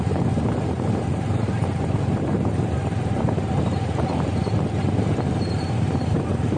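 A vehicle's engine running steadily while it travels, with heavy wind rumble on the microphone. Near the end there is a brief high-pitched tone.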